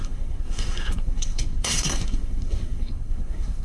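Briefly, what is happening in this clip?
Metal hand tools clinking and knocking against the metal parts of a Hecht 746 petrol tiller as it is taken apart: scattered sharp knocks.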